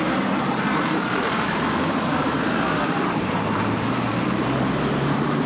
Campo Grande, Lisboa, Portugal - To the Lusófona University
Recording from a Iphone at Lusófona University.